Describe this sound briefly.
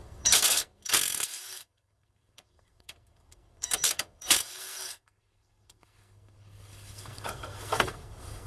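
Short bursts of metallic clatter from tools and parts being handled at the front of a 5.4L Triton V8 during timing chain removal.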